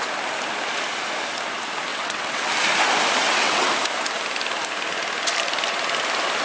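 Surf washing onto the beach: a steady rushing that swells for about a second and a half some two and a half seconds in, with a few faint clicks.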